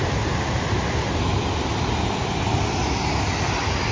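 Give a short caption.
Waterfall in heavy flow after recent rain: a steady, even rush of falling water, really powerful.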